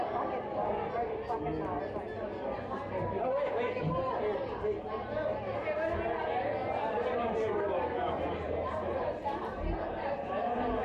Muhlenberg College Hillel, West Chew Street, Allentown, PA, USA - Inside the Liberty Street Tavern
A normal dollar slice night at the liberty street tavern